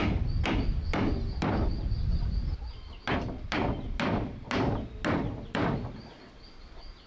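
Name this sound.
hammer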